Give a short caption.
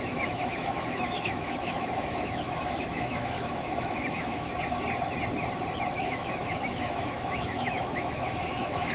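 A large flock of broiler chickens, a dense, continuous chatter of short chirps and clucks over a steady machine hum.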